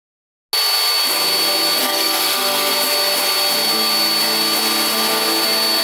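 A steady whirring like a small electric motor running, with a thin high whine, starting abruptly about half a second in.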